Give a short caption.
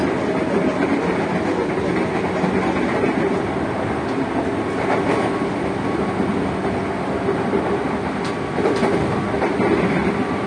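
Inside the motor car of a JR 205 series electric commuter train running along the line: the traction motors hum over a loud, steady rumble of the wheels on the rails, with occasional clicks over rail joints.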